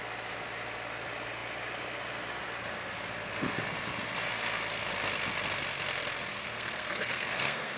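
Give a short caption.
Diesel farm tractor engine running steadily under load as it tows a stuck car out of soft beach sand.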